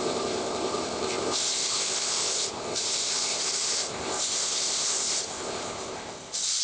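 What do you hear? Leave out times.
Air spray gun with a 1.4 mm tip spraying base coat paint: a steady air hiss that cuts off and comes back many times as the trigger is let go and pulled again between passes, over a steady lower hum.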